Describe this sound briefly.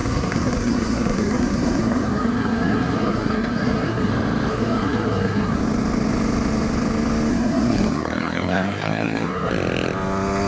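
KTM EXC 150 two-stroke enduro motorcycle engine running under way, heard from on board the bike. It holds a steady note most of the time.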